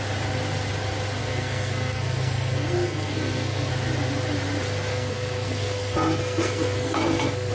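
Metal lid being set onto a steamer pan, giving a few clinks and knocks of metal on metal about six seconds in, over a steady low hum.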